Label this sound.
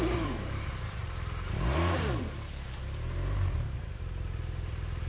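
motorcycle engine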